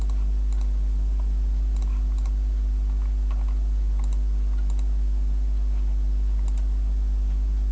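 Computer mouse clicking: a handful of faint, scattered clicks, some in quick pairs, over a steady low hum.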